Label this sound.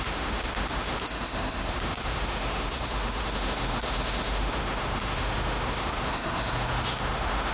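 birds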